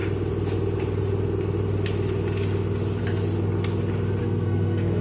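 A steady low machine hum, with a few faint light clicks on top.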